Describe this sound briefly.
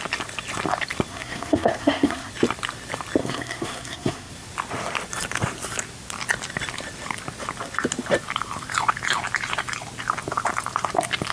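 Bichon Frise dog chewing and biting its food from a ceramic bowl. It is an irregular run of sharp chewing clicks with brief pauses.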